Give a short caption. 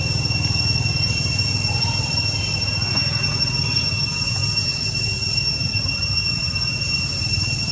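A steady low rumble with a constant high-pitched whine over it, unchanged throughout.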